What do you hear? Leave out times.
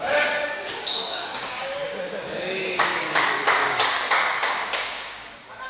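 Badminton rackets striking a shuttlecock during a doubles rally.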